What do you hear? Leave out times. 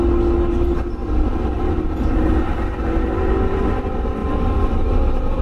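JR West 221 series electric train running, heard from on board: a steady low rumble of wheels on rail under a motor whine that rises slowly in pitch as the train picks up speed.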